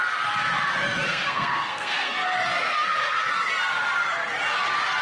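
A crowd of schoolchildren shouting and cheering on runners, many high voices overlapping in a steady din, echoing in a sports hall.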